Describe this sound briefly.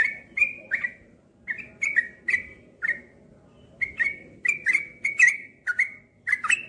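Caged yellow-vented bulbul (trucukan) singing in rapid runs of short, chattering whistled notes.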